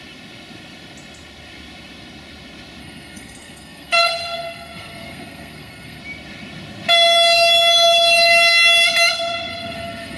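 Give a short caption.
Train horn sounding on one steady note: a short toot.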